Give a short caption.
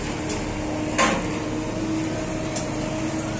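Steel rebar clanking.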